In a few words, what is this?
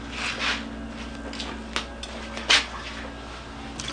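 pouring water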